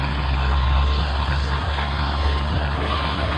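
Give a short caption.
Truck engine idling steadily, heard from inside the cab as a constant low rumble.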